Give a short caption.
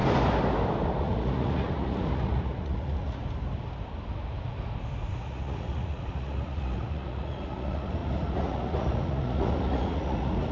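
Seoul Subway Line 1 electric train running on the Hangang Railway Bridge.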